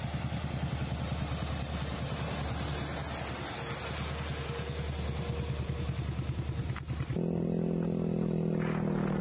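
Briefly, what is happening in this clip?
Road traffic on a bend: motorcycles and a car pass by. A heavily loaded truck's engine is heard coming closer.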